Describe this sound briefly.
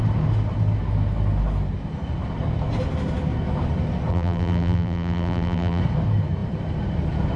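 Articulated city bus running under way, heard from inside the passenger cabin: a steady low engine and driveline drone over road noise.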